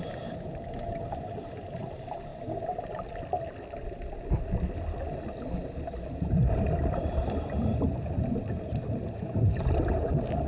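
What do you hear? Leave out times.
Underwater noise: a steady hum with irregular low surges of moving water.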